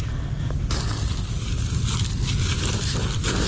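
Wood-chip mulch crunching and rustling as a gloved hand and a boot scrape and stir through it to dig out a coin signalled by a metal detector. The crackling picks up about half a second in, over a steady low rumble.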